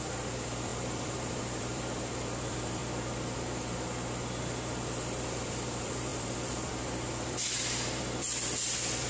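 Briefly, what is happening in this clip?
Komatsu PC78UU excavator's diesel engine idling steadily. It is broken by sharp clanks.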